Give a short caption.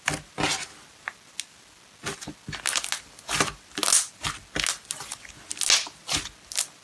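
Crunchy beaded slime being squeezed and kneaded by hand: a quiet, irregular run of small crackles and pops.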